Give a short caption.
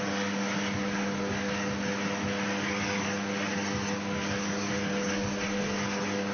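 Vacuum cleaner running steadily, a rushing of air with a constant hum, as its hose nozzle is worked over a short-haired dog's coat.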